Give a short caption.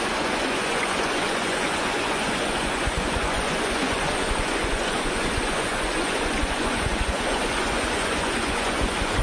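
Shallow river rapids rushing steadily over stones, a continuous loud wash of water.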